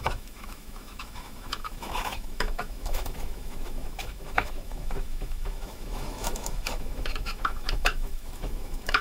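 Small, irregular clicks and scrapes of a flat-blade screwdriver prying at the latches of a Webasto Thermo Top V heater's old black plastic cover.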